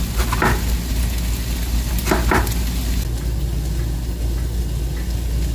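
Kitchen knife chopping through an eggplant onto a wooden cutting board: one sharp chop about half a second in, then two quick chops together about two seconds in. After that only a low steady hum remains.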